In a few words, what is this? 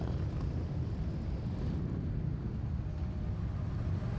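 motorcycle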